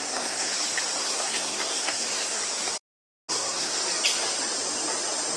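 Steady forest insect chorus, an even high hiss that drops out to dead silence for about half a second a little past the middle.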